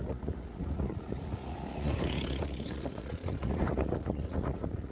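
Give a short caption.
Wind buffeting the microphone of a camera riding on top of a moving vehicle: a loud, steady low rumble with constant gusty flutter, over the vehicle's road noise.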